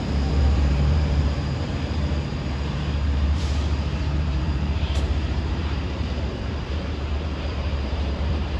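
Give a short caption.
A Metrolink push-pull train pulls away with its EMD F125 diesel locomotive passing close behind the cars. The engine drone throbs steadily under a whine that rises in pitch as the train gathers speed.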